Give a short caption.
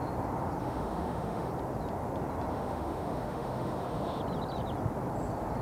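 Steady hum of distant road traffic.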